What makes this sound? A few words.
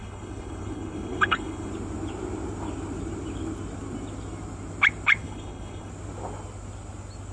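bird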